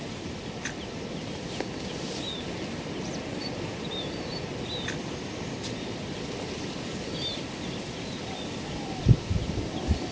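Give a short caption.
Open-air wetland ambience with birds chirping now and then.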